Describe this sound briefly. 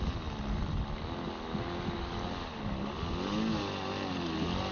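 Nitro (glow-fuel) engine of a Nexstar Select RC trainer plane running on the ground, its pitch rising and falling as the throttle is opened and closed.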